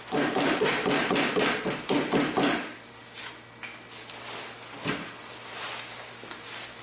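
Steel chisel working a white pine tenon: a quick run of about a dozen short, sharp scraping strokes over some two and a half seconds, then quieter handling with a single knock about four and a half seconds in.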